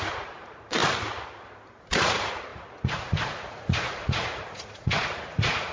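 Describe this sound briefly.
Shotgun fired in a long run of shots while shooting a practical-shooting (IPSC) stage: sharp reports, often two to four in quick succession, each dying away briefly.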